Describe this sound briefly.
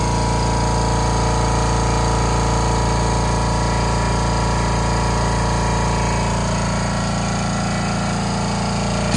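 California Air Tools twin-tank oil-free air compressor running steadily, filling its tanks.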